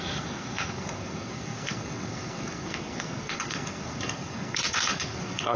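Computer keyboard being typed on: scattered single keystrokes about a second apart, then a quick run of several keys near the end.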